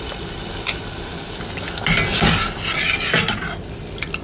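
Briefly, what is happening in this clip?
Metal ladle stirring soup in a stainless steel saucepan, clinking against the pot several times over a steady hiss.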